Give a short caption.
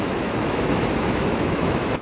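Wind rushing over the microphone with road noise, riding a Piaggio Medley 125 scooter at speed. The rush grows louder.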